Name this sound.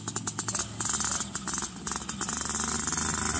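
paramotor engine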